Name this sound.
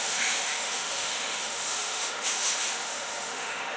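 machine shop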